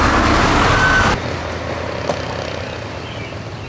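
A steady rush of street traffic noise that cuts off suddenly about a second in, leaving quiet outdoor ambience with a single faint click.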